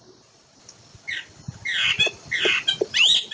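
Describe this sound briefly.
Chinese hwamei (Garrulax canorus) singing.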